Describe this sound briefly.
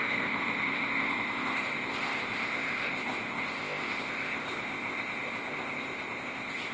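Portable concrete mixer's small gasoline engine running steadily at a constant speed.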